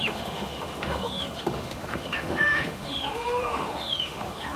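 A brood of young chicks peeping: many short, high, falling chirps, several a second and overlapping.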